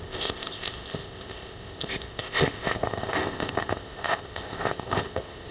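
Folded paper warranty leaflet being unfolded and handled: faint, scattered crinkles and rustles, with one sharper crackle a little past halfway.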